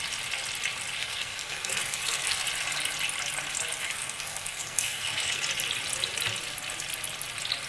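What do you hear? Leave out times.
Batter-coated chicken pieces sizzling steadily in hot oil in a steel kadhai over a medium gas flame.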